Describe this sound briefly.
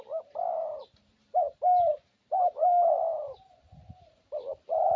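Spotted doves cooing.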